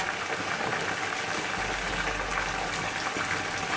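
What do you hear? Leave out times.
Starch-coated chicken breast pieces deep-frying in 170 °C oil in a pan, a steady sizzle, with a few scattered knife taps on a cutting board.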